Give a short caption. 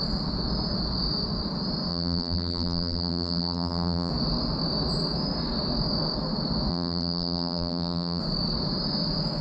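Steady insect chorus, a continuous high-pitched trill typical of crickets, over a faint low rumble, with a few faint short high chirps.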